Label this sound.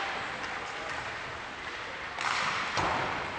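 hockey puck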